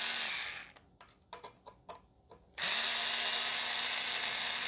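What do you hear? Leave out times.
SKIL cordless screwdriver running steadily as it backs out small Phillips screws.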